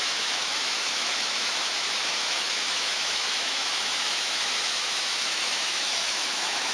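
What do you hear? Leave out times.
Shirahige Falls: many streams of water pouring down a cliff face and churning into the river below, a steady, unbroken rush of falling water.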